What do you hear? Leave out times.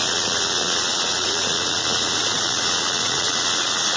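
35% hydrogen peroxide fizzing and bubbling as it reacts with the pyrite and other sulfides on a gold-quartz specimen, a steady hiss at an even level.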